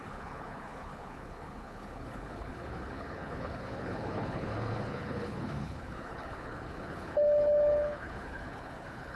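Steady engine and road noise inside a lorry cab moving slowly, the engine note lifting briefly around the middle. Near the end, a loud single-pitched beep sounds for just under a second.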